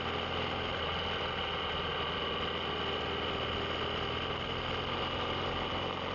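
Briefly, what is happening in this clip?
AJS 650 CSR parallel-twin motorcycle engine running steadily at cruising speed under way, heard from on board with wind noise, its pitch easing up and down only slightly.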